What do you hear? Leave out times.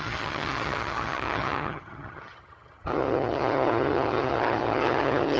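Wind rushing over the microphone of a phone carried on a moving motorcycle.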